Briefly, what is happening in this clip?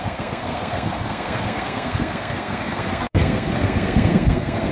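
Low surf breaking and washing up a sandy beach, with wind buffeting the microphone.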